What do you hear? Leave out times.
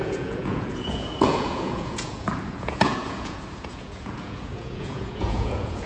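A tennis ball being struck by a racket and bouncing on an indoor hard court.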